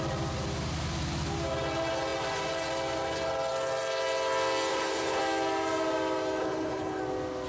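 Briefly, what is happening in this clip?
Norfolk Southern SD60 diesel locomotive's air horn sounding three long blasts as the train approaches, over the low rumble of the train.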